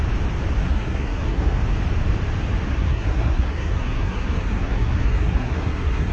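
Steady wind rushing over the microphone, with a heavy, uneven low rumble from buffeting.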